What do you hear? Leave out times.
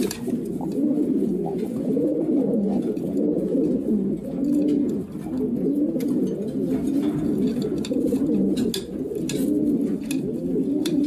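Many racing pigeons cooing at once, a continuous overlapping warble from the birds in the loft's nest boxes.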